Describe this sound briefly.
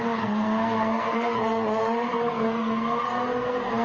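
Car doing donuts in a burnout: the engine is held at high revs, wavering slightly up and down, over continuous tire squeal.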